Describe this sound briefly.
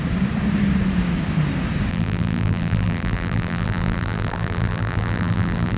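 Steady rush of water spilling over a low concrete weir under a bridge, with wind buffeting the microphone.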